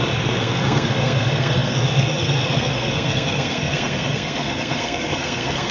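Open tramcar of a cable-hauled Victorian tramway running along its rails, a steady rumble with a low hum from the car and its haulage cable. The sound changes abruptly near the end.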